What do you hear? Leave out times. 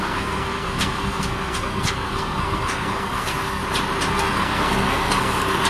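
Engine of a reed-harvesting boat running steadily.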